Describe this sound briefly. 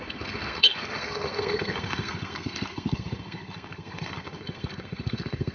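Small motorcycle engine running while riding a rough dirt road.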